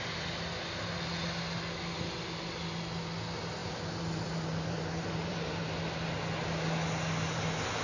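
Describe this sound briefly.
Jet engines of a Lufthansa Airbus A340 airliner running loud on the runway.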